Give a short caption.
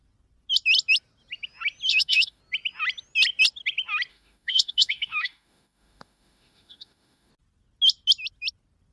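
Rain quail calling.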